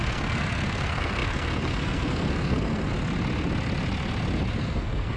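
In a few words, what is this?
tractor engine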